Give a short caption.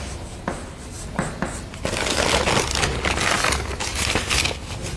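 Chalk writing on a chalkboard.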